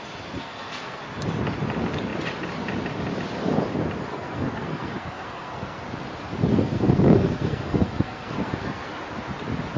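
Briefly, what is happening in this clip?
Wind buffeting the microphone of an onboard camera on a swinging, tumbling reverse-bungee ride capsule.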